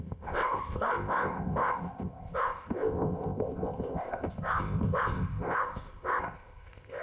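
A dog barking repeatedly in short barks, several close together at times.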